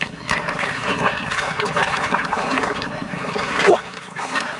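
Hands sloshing and groping through shallow muddy water, with irregular small splashes and squelches and one louder, sharper splash about four seconds in.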